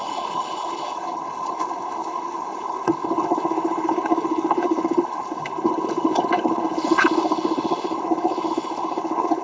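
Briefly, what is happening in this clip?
Underwater ambience picked up through a camera housing: a steady hum with constant fine crackling.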